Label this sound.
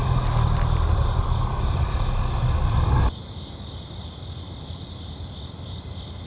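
crickets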